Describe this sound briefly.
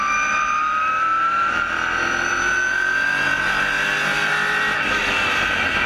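Race car engine heard from inside the cockpit under racing load.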